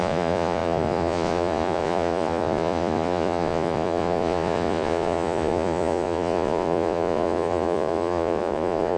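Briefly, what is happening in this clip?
Original-build PATCO rapid-transit train pulling out of an underground station: a steady, loud rumble of wheels on rail with a faint high whine.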